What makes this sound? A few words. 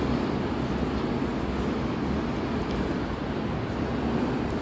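background rumble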